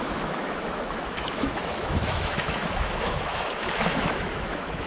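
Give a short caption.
Swift, high-water river current rushing and churning around the canoe, with wind gusting on the microphone.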